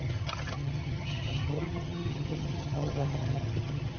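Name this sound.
motorbike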